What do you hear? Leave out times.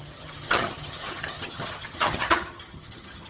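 Wooden mobile chicken coop frame being tipped over onto its back on gravel.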